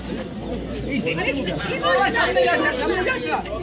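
Several people talking over one another at once: a babble of overlapping voices.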